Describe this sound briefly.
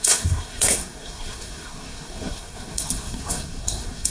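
Irregular computer keyboard and mouse clicks.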